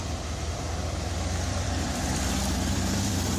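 A vehicle engine running with a steady low hum that grows slightly louder, then a single sharp knock just before the end.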